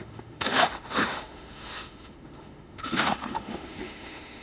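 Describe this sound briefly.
Shovel scraping and scooping wet cement mix in a steel wheelbarrow: four short gritty scrapes, spaced unevenly, with a sharp knock shortly before the last one.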